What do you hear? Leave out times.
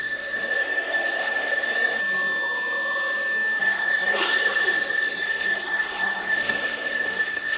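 A steady high-pitched tone holds unbroken under a very quiet stretch of a live opera performance. Faint soft orchestral sound swells and fades around it.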